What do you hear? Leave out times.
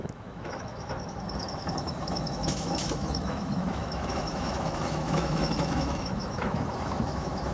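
A Basel Siemens Combino tram passing close by on curved track, with a steady rumble of wheels and running gear.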